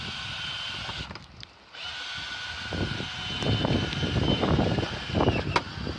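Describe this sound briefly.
Wind buffeting the microphone, with clicks and clunks from a stainless outboard bracket's latch and plates being worked by hand.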